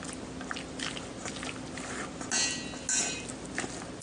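Chopsticks knocking against a stainless steel mixing bowl while sliced beef is tossed in its marinade. There are four sharp metallic clinks, the middle two ringing on briefly.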